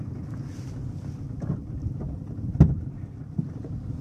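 Wind buffeting the microphone over a steady low rumble, with one sharp knock about three seconds in.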